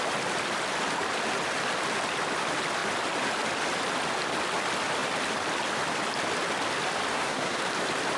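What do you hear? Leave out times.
Mountain creek rushing steadily, a loud, even sound of running water with no breaks.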